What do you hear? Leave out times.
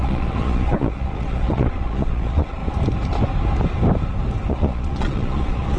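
Wind buffeting the microphone of a camera on a road bike riding at about 35 to 45 km/h: a dense low rush with irregular gusts.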